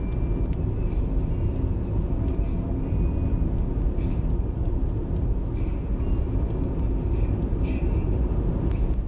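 Steady road and engine rumble of a car cruising on a highway, heard from inside the cabin.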